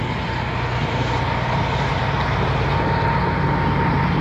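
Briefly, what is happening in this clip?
Steady engine drone, slowly growing louder.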